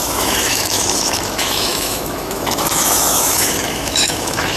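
A metal spoon stirring a thick, sticky mix of plums and jaggery in a metal pan, scraping along the pan, with a couple of sharper knocks about three and four seconds in.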